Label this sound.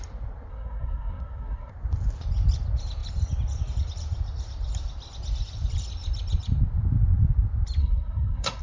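compound bow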